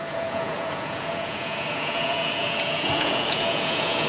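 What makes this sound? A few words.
workshop ambience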